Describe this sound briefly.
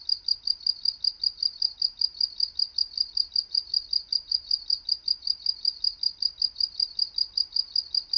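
A cricket chirping: a high-pitched chirp repeated in a steady, evenly spaced, rapid train without a break.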